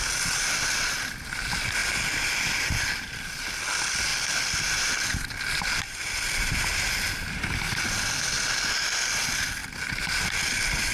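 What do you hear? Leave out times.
Rossignol carving skis hissing and scraping over groomed corduroy snow, with wind buffeting the camera microphone.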